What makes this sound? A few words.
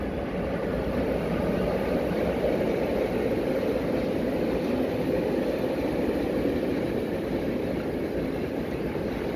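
freight train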